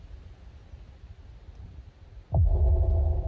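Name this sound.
wind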